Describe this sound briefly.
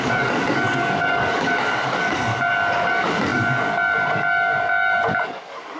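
Japanese level-crossing warning bell ringing in a steady repeating rhythm while a Kintetsu electric train passes with its wheels clattering over the rail joints.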